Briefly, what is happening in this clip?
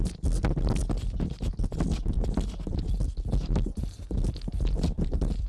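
Heavy continuous low rumble with dense, irregular scraping and crackling clicks, picked up by a microphone lowered down a borehole. The uploader presents it as the sound of underground tunnel-digging work.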